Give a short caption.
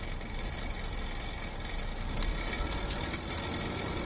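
Cabin sound of an MCI D4500 coach: its Detroit Diesel Series 60 engine and Allison B500R automatic transmission running with a steady low rumble.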